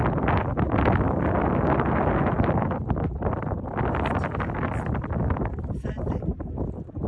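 Wind buffeting the phone's microphone: a loud, steady rushing noise that eases off somewhat in the last couple of seconds.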